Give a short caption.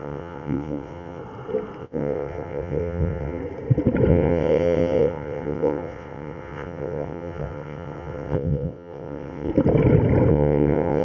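Underwater recording of a scuba diver's breathing.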